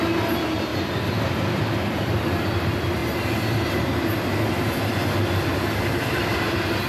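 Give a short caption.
Norfolk Southern double-stack intermodal train's loaded well cars rolling past steadily, steel wheels running on the rails, with a steady tone held over the rumble throughout.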